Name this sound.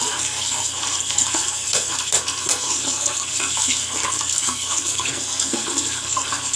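water tap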